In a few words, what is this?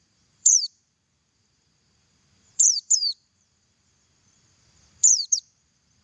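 white-eye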